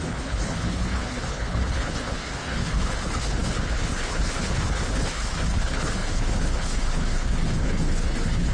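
Car cabin noise while driving on a rain-soaked road: a steady low rumble of the engine and tyres on wet tarmac, with the hiss of heavy rain, growing a little louder about five and a half seconds in.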